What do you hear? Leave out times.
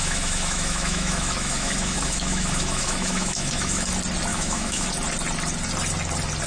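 Fish curry bubbling steadily as it boils in a kadai.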